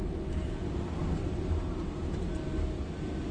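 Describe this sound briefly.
Diesel engine and hydraulics of a John Deere 853M tracked feller buncher running, heard from inside its cab: a steady low drone with a faint wavering whine above it.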